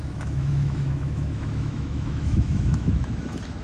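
Steady low rumble of a motor vehicle engine running in the background, swelling briefly past the middle.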